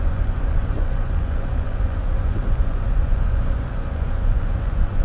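Steady low rumbling background noise with a faint constant hum, unchanging throughout.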